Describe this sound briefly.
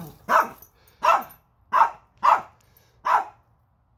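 Dogs barking in rough-and-tumble play.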